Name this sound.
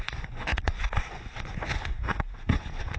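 footsteps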